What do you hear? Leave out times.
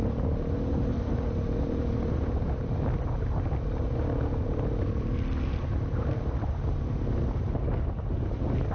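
Dirt bike engine running steadily under way on a rough trail, heard from the bike, with wind buffeting the microphone.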